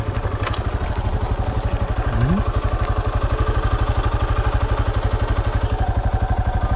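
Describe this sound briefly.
Yamaha Serow trail bike's single-cylinder four-stroke engine running while under way, with road and wind noise.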